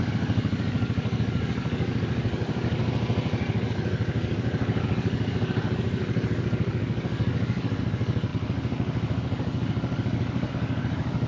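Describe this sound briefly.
Gas pressure washer's small engine running steadily under load, with the hiss of the water jet spraying.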